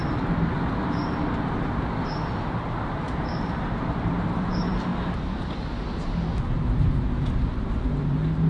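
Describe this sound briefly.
Steady rushing outdoor background noise, like distant traffic.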